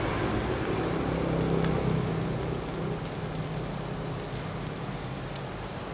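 Meat sizzling steadily on a hot moo kata (Lao-Thai tabletop barbecue) grill pan.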